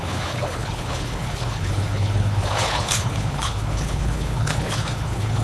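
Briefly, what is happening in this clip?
Water lapping and trickling in a sea otter pool over a steady low hum.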